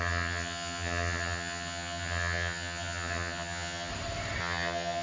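Outdoor pond-side ambience: faint calls repeat about once a second over a steady hum-like tone and a low rumble.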